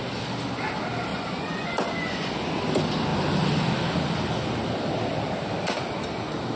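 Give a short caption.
Meat cleaver chopping a whole chicken into pieces on a wooden stump block: single sharp chops at irregular intervals, about nine in all.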